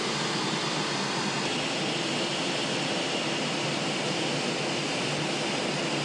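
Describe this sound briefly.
Steady jet engine and rushing air noise heard inside a jet cockpit in flight, with a thin high whine over it.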